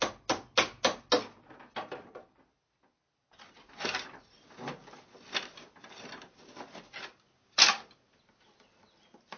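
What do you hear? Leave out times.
Old wood veneer tearing and crackling as it is peeled off a cabinet panel by hand.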